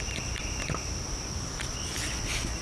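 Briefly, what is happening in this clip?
Steady high-pitched chorus of insects in woodland, with a few sharp clicks.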